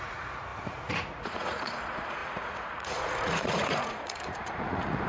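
BMX bike and rider crashing onto a dirt jump: a cluster of sharp clattering impacts about three and a half seconds in, after a lighter knock earlier on.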